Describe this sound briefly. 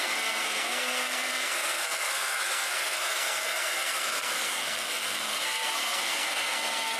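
Electric chain morticer running under load, its chain cutting a mortise into a timber beam and throwing out wood chips.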